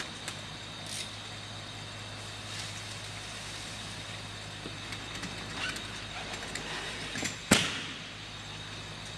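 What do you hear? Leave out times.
Steady hum of a slitter-rewinder and factory machinery, with a faint high whine, and scattered knocks and clunks as finished film rolls are slid along and off the machine's rewind shaft by hand.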